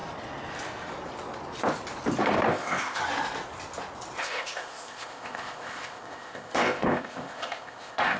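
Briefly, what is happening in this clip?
Plastic grille clips being pried loose with a plastic trim-removal tool: scattered sharp clicks and knocks of plastic against plastic, in several short clusters.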